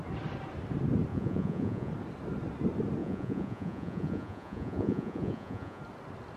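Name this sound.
wind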